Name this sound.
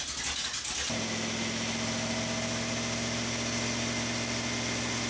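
truck engine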